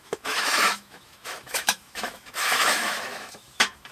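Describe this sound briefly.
Scattered knocks and clicks from a metal baking tray and a beer can being handled on an aluminium camp table.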